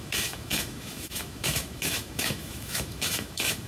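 A deck of tarot cards being shuffled by hand: short, soft riffling strokes about two to three a second, with a brief pause about a second in.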